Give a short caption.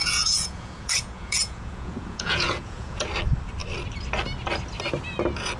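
Scattered clinks and knocks of cooking utensils and dishes being handled, with birds chirping now and then.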